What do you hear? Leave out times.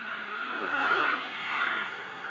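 Lamborghini Gallardo's V10 engine accelerating past.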